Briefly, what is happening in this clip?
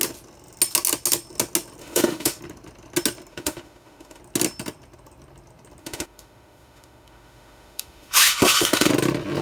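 Beyblade Burst spinning tops battling in a plastic stadium: rapid sharp clicks as the tops strike each other and the stadium wall.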